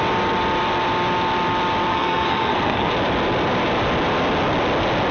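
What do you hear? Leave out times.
The 330 W electric motor and propeller of an RC flying wing running in flight, heard from an onboard camera: a steady whine over a dense rush of wind and prop noise.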